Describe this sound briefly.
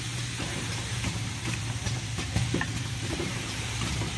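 Automatic pipette-tip filter assembly machine running: a steady low hum from its vibratory bowl feeder under a constant rattle of small parts and frequent sharp clicks of pneumatic actuators.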